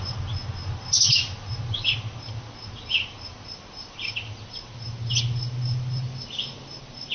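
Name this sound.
songbird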